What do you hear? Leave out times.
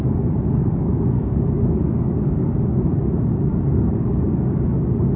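Steady low roar inside the cabin of an Airbus A330 in flight: jet engine and airflow noise, even and unchanging throughout.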